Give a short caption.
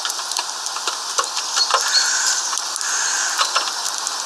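European greenfinches pecking at a tray of sunflower seeds: a steady run of small sharp clicks and taps as beaks crack seeds and husks rattle on the tray, with a few brief bursts of high bird chirping.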